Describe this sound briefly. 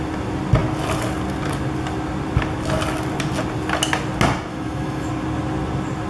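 Scotch ATG tape gun run over the back of a paper card, laying double-sided adhesive.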